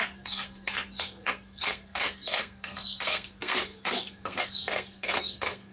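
Quick, irregular scraping strokes, about four a second, each with a short falling squeak: a utensil scraping the last of the sticky steamed glutinous rice out of the cookware.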